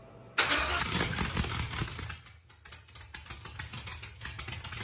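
Cammed 4.8L LS V8 in a burnout truck running on open header stacks. It comes in suddenly about half a second in as a loud rumble with a rapid, uneven rattle of exhaust pulses.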